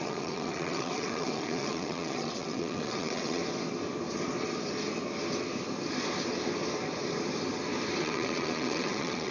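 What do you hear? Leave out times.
Propane weed-burner torch burning steadily: a continuous rush of gas flame from the wand, unbroken and at an even level.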